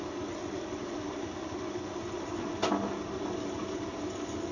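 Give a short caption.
Bosch WFP3300 front-loading washing machine tumbling laundry in water.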